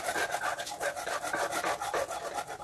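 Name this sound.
knife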